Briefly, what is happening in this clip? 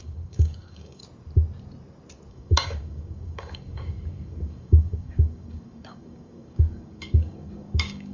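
Someone eating ramen: chewing noodles, with scattered soft clicks and knocks of wooden chopsticks against a ceramic bowl and a metal pot.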